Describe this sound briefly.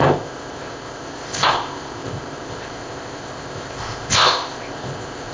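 Kitchen knife halving peeled potatoes on a plastic cutting board.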